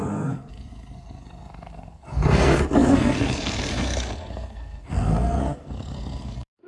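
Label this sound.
tiger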